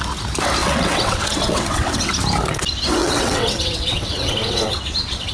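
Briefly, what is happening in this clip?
Water buffalo wallowing in a mud puddle and grunting.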